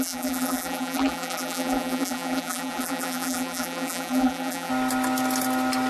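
Typing on a computer keyboard: quick, irregular key clicks. Underneath runs a steady drone of held tones.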